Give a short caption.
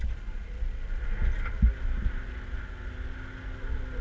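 Caterpillar 140M Series 2 motor grader heard from inside its cab: the diesel engine runs with a steady low rumble while the blade is worked.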